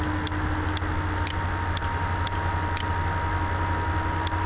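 Light clicks of a computer mouse, coming roughly every half second, over a faint steady electrical hum.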